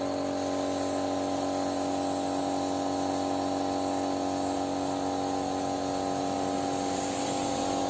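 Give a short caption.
Air compressor for a paint spray gun running with a steady hum, the spray gun in use on the spoiler.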